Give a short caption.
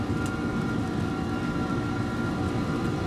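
Boeing 767's turbofan engines heard from inside the cabin while taxiing.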